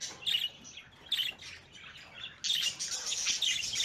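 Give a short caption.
Budgerigars chirping and chattering: a fast run of short, high chirps.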